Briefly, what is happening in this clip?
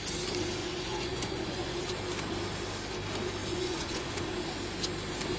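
Bottle filling, capping and labeling machinery running: a steady mechanical hum with frequent light clicks and knocks.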